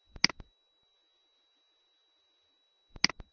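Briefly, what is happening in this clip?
Four computer mouse clicks.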